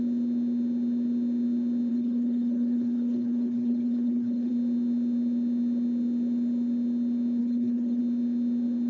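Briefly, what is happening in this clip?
Steady electrical hum: one unchanging low tone.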